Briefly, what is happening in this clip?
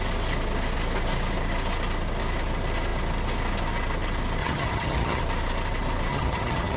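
Old Chamberlain 9G tractor's diesel engine running steadily under the driver's seat while it backs a trailer.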